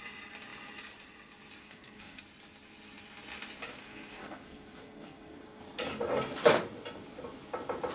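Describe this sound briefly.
Stick (shielded metal arc) welding.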